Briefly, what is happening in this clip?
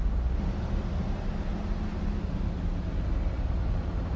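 Slow procession of cars and SUVs driving past: a steady low engine and road rumble.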